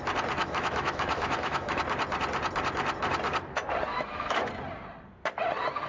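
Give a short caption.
Axial component insertion machine running.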